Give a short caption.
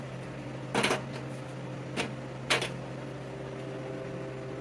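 Harvest Right home freeze dryer humming steadily, its refrigeration unit running. Sharp clicks and knocks come over the hum as the metal trays, the chamber door and the touchscreen controls are handled.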